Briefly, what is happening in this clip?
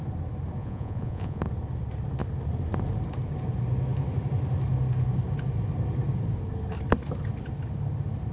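Heard from on board: the Cummins ISL9 diesel engine and drivetrain of a 2011 NABI 40-SFW transit bus running in service, a steady low rumble that swells slightly now and then.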